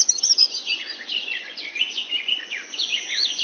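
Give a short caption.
Birds chirping and calling, many quick rising and falling notes overlapping, with a few held high trills now and then.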